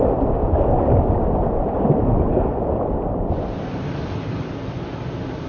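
Rushing river water heard muffled close up from a kayak, changing about three and a half seconds in to a quieter, even hiss.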